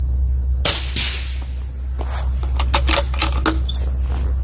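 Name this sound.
rifle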